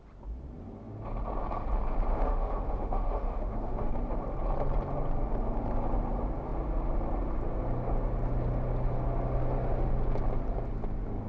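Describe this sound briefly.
Jeep Wrangler Rubicon's V6 engine working under load as the Jeep climbs a trail, its note rising and falling with the throttle.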